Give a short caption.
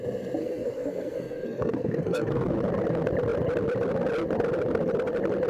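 Muffled underwater sound.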